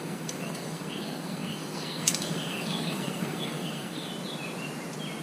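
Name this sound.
bird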